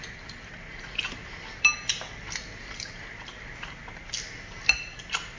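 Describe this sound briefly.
Mukbang eating sounds: chewing and wet mouth clicks of raw salmon sashimi, with wooden chopsticks tapping a glass dipping bowl. Many sharp, irregular clicks, with a faint steady high tone underneath.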